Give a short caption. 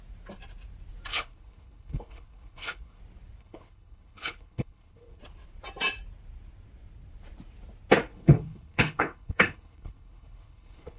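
Damp sawdust briquettes being handled and set down on wooden boards and shelving.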